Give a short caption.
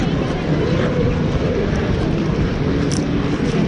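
Steady low rumble of air and motion on a neck-mounted action camera while ice skating, over the echoing murmur of many voices in a busy indoor ice rink, with a few brief sharp scrapes or clicks.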